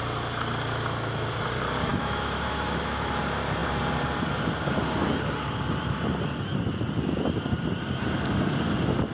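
Motorcycle engine running steadily while riding, over a constant rushing noise of wind and road, picked up by a phone microphone.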